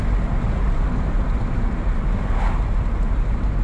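Steady low rumble of road and wind noise inside a car driving at road speed.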